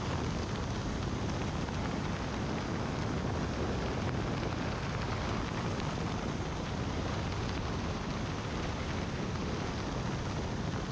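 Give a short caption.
Steady wind rush and rumble buffeting the microphone of a helmet-mounted camera as a skydiver descends under an open parachute.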